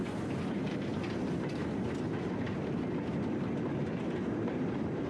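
Goods train of short four-wheeled steel mineral wagons rolling past at close range: a steady rumble of wheels on rail with a rapid irregular clatter of small clicks over the rail joints.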